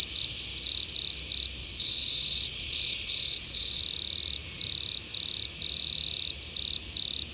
Soundscapes > Nature
cricket nemobius sylverstris
2 crickets "nemobius sylvestris" , close up. Recoded with stereo parabol, 1 meters from the crickets.